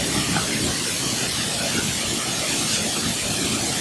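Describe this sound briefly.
Low, steady hiss of background noise with no distinct sounds standing out.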